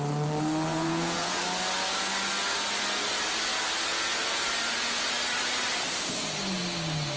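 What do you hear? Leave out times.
2006 Subaru STi's turbocharged flat-four, with a GT4088R twin-scroll turbo, making a full-throttle pull on a chassis dyno.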